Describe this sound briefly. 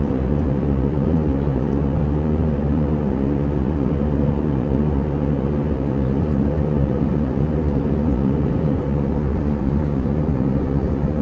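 Cabin noise inside an Airbus A319 with IAE V2500 engines: a steady, even low rumble of engines and airflow.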